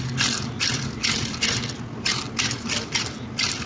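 A Chinese-made double-row sealed bearing turned by hand in short strokes, giving a rough, gritty rattle about two to three times a second. The roughness comes from its pitted rolling elements after only about 60 km of use.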